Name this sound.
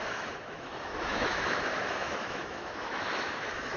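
waves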